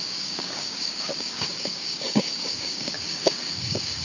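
Steady high chirring of insects, with scattered creaks and knocks of wooden branches as a person climbs down from a platform of lashed branches; two sharper knocks stand out in the second half.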